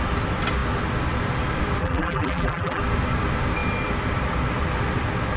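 Steady background hiss, with a light tap about half a second in and a short faint beep about three and a half seconds in.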